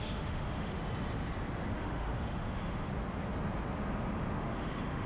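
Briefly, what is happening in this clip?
Steady road-traffic noise from slow, dense city traffic: engines and tyres rumbling close by. Short high-pitched beeps cut in several times.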